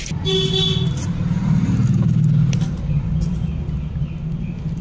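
A low, pulsing rumble like a running engine, swelling about two seconds in and then holding steady.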